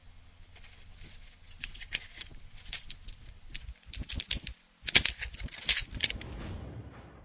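An American marten's claws scratching and knocking on a thin branch as it climbs to a hanging piece of ptarmigan carcass and jumps back down, heard as a quick run of sharp clicks and scrapes over a steady low hum. The sound fades out about a second before the end.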